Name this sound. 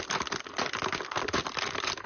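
plastic bag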